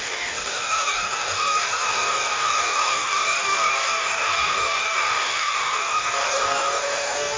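Bosch IXO 6th-generation 3.6 V cordless screwdriver with its slow 440 RPM drilling attachment, boring a 3 mm bit into wood: a steady motor-and-gearbox whine held throughout.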